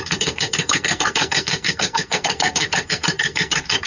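Fork beating two raw eggs in a glass bowl: fast, regular clicking of the metal tines against the glass, about eight or nine strokes a second, stopping suddenly near the end.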